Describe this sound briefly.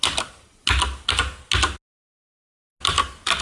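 Computer keyboard typing, quick key clicks in three runs with short pauses between.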